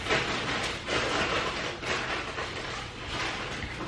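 Fabric rustling in uneven bursts as a knit sweater is pulled and tugged onto a small dog.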